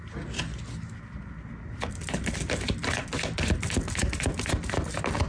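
Tarot deck being shuffled by hand: a quick, uneven run of card clicks and slaps starts about two seconds in, after a few soft taps.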